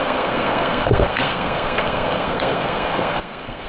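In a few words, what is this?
stream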